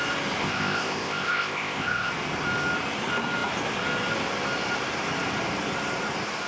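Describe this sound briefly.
Diesel heavy earthmoving machinery running steadily.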